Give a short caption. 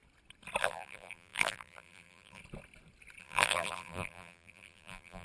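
Sea water lapping and slapping against a waterproof GoPro housing held at the water's surface, in uneven splashes and sloshes.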